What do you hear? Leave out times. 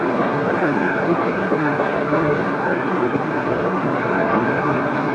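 Steady mechanical hum with an even rushing noise, unchanging in level.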